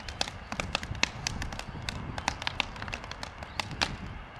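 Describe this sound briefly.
Wood fire burning hard in a metal drum fire pit, crackling with many irregular sharp pops and snaps.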